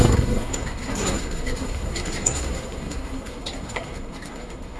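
RATP city bus heard from the driver's cab: the bus's steady low rumble with scattered light rattles and clicks. It is loudest in the first second, then eases off.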